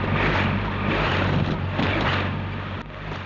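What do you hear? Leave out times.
Compact tractor engine running steadily while its front-loader bucket dumps and scrapes dirt back into a trench, with repeated knocks and clatter of soil and stones.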